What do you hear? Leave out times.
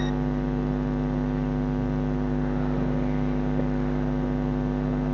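Steady, faint electrical mains hum with a stack of even overtones, picked up in the recording chain.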